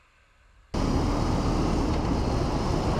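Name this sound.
motorcycle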